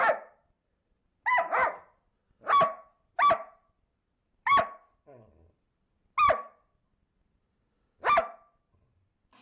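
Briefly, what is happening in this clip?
Dogs barking.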